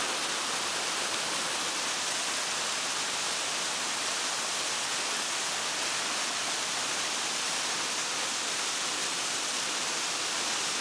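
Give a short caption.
Fast, high river water rushing steadily, a continuous even hiss of whitewater with no breaks.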